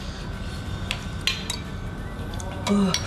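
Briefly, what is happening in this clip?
Spoons tapping and scraping against ceramic soup bowls in scattered clinks.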